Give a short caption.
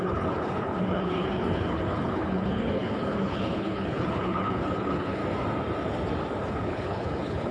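Steady din of a busy underground metro station heard from a descending escalator: a continuous rail-like rumble with crowd voices mixed in.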